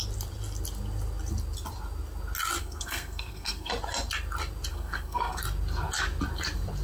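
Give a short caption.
A person chewing food, faint, with scattered small mouth clicks.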